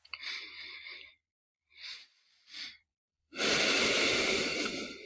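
A man breathing close to a microphone: a soft breath in, two short quiet breaths, then a long heavy sigh out starting about three and a half seconds in, the loudest sound here.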